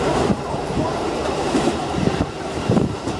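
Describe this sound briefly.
A train running, heard from inside a carriage with open windows: steady rumble and wind noise with wheels clattering over rail joints.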